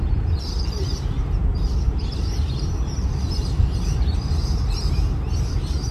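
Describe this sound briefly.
Distant freight train rumbling low and steady as its locomotives haul it across a steel truss bridge, with birds chirping over it.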